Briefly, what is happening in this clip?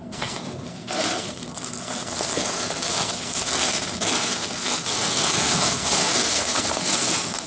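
Crinkling and rustling with several sharp clicks.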